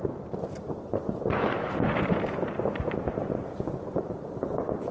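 Fireworks and firecrackers going off: a string of fainter bangs throughout, with two loud bangs about a second and a half and two seconds in, the first trailing into crackling.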